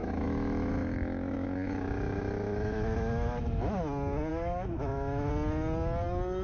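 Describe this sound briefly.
Rieju MRT Pro's two-stroke engine, fitted with an 86 cc Top Performance aluminium kit, 24 mm PWK carburettor and Voca 80/90 expansion pipe, under way on the road. The revs climb and fall repeatedly.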